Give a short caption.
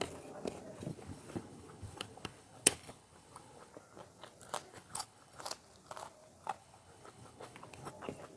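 Close-miked eating sounds: sharp crunchy bites and chewing throughout.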